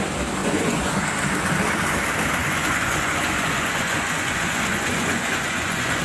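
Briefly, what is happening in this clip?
Märklin H0 model train with an SBB Krokodil locomotive running on the layout: a steady rushing noise of wheels rolling on the metal track, with a sharp click or two.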